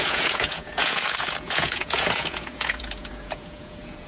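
Clear plastic storage boxes and the small plastic bags of beads inside them being handled, crinkling and rustling in irregular bursts, dying away after about two and a half seconds.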